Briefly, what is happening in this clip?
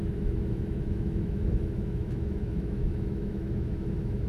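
Cabin noise of an Airbus A319 taxiing with its IAE V2500 jet engines at idle thrust: a steady low rumble with a constant hum, no spool-up.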